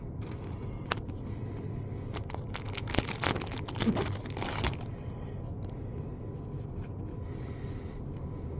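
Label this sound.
card pack wrapper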